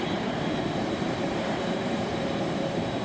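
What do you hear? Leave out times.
Boeing 767-300ER's twin jet engines running at taxi power: a loud, steady rush with thin, steady high whines on top.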